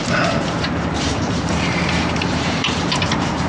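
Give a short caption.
Wrench and hand work loosening the 11 mm clutch hydraulic line fitting at a Miata's clutch slave cylinder.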